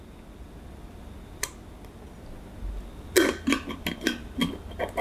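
Green plastic screw lid being twisted onto a glass drinking jar: one click, then a quick run of clicks and scrapes from about three seconds in as the lid turns on the threads.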